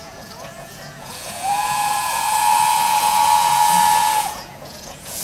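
Narrow-gauge steam locomotive's steam whistle: one long blast of about three seconds, starting about one and a half seconds in, two close pitches sounding together.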